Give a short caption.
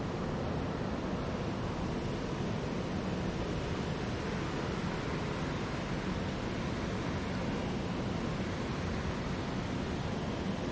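Steady rush of water spilling over a small weir cascade, an even noise that does not change.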